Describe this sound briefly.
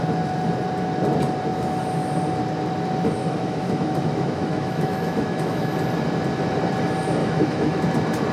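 Kintetsu 1259 series electric train (Hitachi GTO-VVVF) running between stations, heard from on board: a steady rumble of wheels and running gear with faint, level motor tones and a few light clacks from rail joints.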